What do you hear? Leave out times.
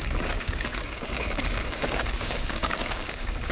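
Mountain bike riding over rocky dirt singletrack, with wind buffeting the GoPro Hero4's microphone as a steady low rumble. The tyres roll over gravel and stones, and the bike rattles and clatters in many small knocks over the bumps.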